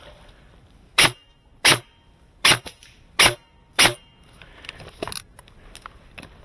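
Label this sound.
airsoft gun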